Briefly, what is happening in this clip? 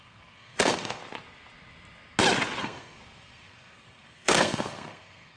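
'After Midnight' consumer firework cake firing shot after shot.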